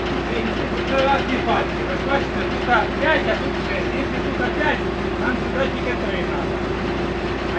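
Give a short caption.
Truck engine running to drive the hydraulics of its loader crane during unloading.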